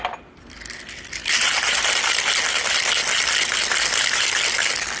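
Ice rattling in a metal cocktail shaker tin, shaken hard for about four seconds to mix and chill the drink. A single sharp knock comes just after the start, before the shaking begins.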